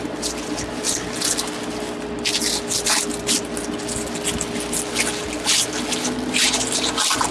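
Plastic packaging rustling and crinkling as it is handled, in short scattered crackles, over a faint steady hum.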